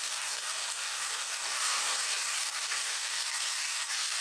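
Thin strips of raw beef frying in hot oil in a saucepan over a lively heat: a steady, even sizzle.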